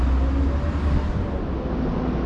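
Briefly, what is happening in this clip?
City street traffic: motor vehicles running and passing close by.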